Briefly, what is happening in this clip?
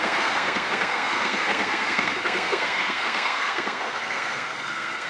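CC 206 diesel-electric locomotive and its Taksaka passenger coaches passing at speed.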